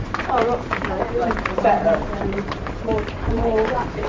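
Passers-by talking, several voices overlapping, with a few scattered sharp clicks and a low rumble underneath.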